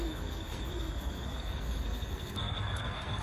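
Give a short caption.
Crickets chirping in a steady, high, finely pulsing trill, over a low rumble.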